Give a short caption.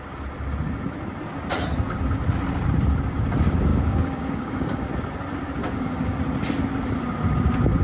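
Loaded log truck's diesel engine running, with the rig rumbling and rattling.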